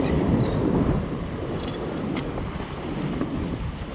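Wind buffeting the microphone in gusts over surf washing against jetty rocks, with one sharp click about two seconds in.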